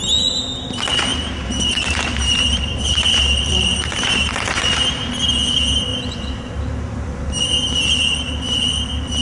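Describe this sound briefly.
Category 2 combination roman candle barrage (Xccelerator, 200 shots) firing.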